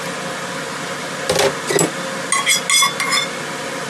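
Metal tongs knocking and clinking against a ceramic plate as a piece of cooked chicken thigh is set down. Two knocks come about one and a half seconds in, then a quick run of short ringing clinks.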